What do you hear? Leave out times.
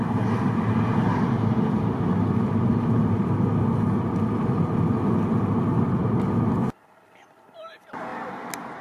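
Steady road and engine rumble inside a moving car's cabin.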